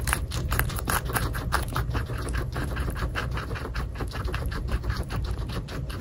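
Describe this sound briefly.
Two guinea pigs chewing raw red and yellow bell pepper chunks: a faint, rapid crunching of many small crisp clicks, coming in spurts.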